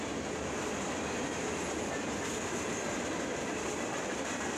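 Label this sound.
freight train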